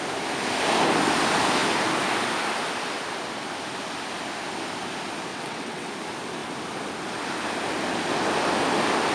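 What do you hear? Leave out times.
Stormy sea surf.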